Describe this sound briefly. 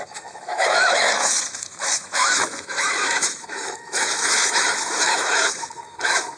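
RC rock crawler climbing over boulders: its motor and drivetrain whine in short, irregular bursts as it works, with tyres scraping on rock and dry leaves crackling under it.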